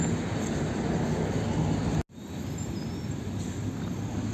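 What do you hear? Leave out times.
NefAZ 5299 city bus with its Cummins ISBe diesel engine, heard running from inside by the door. After a short break it is heard from outside pulling away.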